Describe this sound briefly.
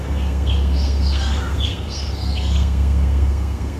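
Outdoor rural ambience.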